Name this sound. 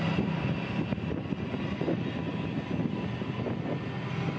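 freight train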